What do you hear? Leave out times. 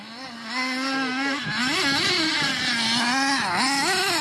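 Radio-controlled buggy's motor revving up and down as it is driven over the jumps of a dirt track. Its pitch keeps climbing and dropping with the throttle.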